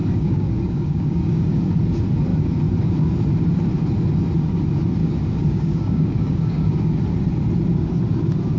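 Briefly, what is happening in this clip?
Steady cabin roar inside a Boeing 777-300ER descending on approach.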